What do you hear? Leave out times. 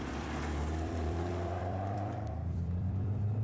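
Fiat 500 Abarth's turbocharged 1.4-litre four-cylinder engine breathing through a titanium exhaust, driven hard: the revs climb and fall again and again as the car accelerates and backs off.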